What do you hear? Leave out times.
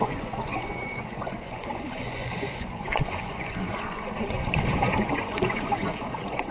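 Underwater sound of scuba divers.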